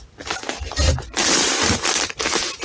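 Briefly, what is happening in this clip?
Unfaced fiberglass insulation being torn and stuffed by hand into a gap: an irregular run of tearing and rustling sounds.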